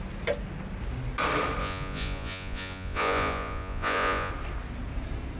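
A clock ticking about once a second, then three loud, sharp strikes, each with an echoing tail dying away.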